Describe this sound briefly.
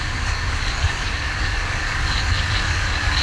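Honda CBR500R parallel-twin engine running as the motorcycle cruises along, with steady wind rumble on the bike-mounted microphone.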